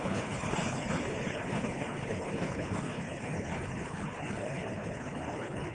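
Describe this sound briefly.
Tea color sorter running: a steady, even machine noise with no breaks.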